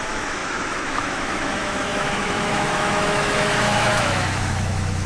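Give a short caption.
A car drives past.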